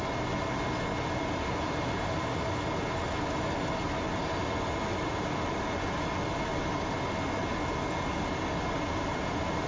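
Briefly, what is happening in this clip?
Steady airliner cockpit noise on approach: an even rush of airflow and engine hum heard from the flight deck, with a thin steady high whine above it.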